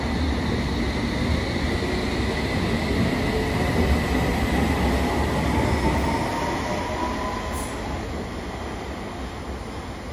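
London Underground S7 stock train accelerating out of the platform: wheels rumbling on the rails under a slowly rising electric whine. The sound fades steadily through the second half as the train pulls away.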